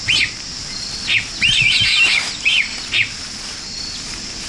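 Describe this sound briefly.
Jungle ambience.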